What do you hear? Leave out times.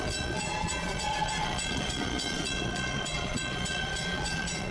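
Patriot Rail diesel locomotive 3805 and its tank cars rolling slowly away along the track.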